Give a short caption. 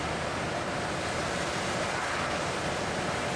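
Steady engine and tyre noise inside a moving vehicle's cab.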